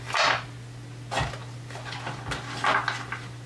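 Cardstock journaling cards being handled and sorted on a desk: a few short rustles and taps, the loudest about half a second in.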